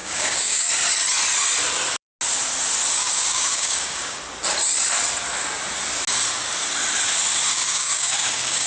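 Electric RC cars running on a dirt track: a steady, loud hiss of motors and tyres, cut off for a moment twice.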